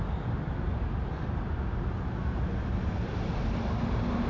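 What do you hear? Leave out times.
Steady rumble of idling trucks in stopped highway traffic, with a faint engine hum coming and going.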